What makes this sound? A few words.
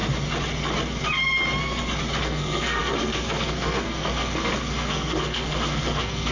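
cat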